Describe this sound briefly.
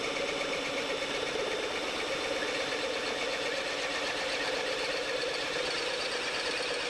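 Cordless drill running steadily with a spade bit boring a hole in a metal plant pot.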